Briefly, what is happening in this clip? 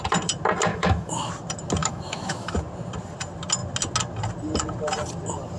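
Freon refrigerant vented from a Hyundai Coaster's air-conditioning system through the manifold gauge hoses.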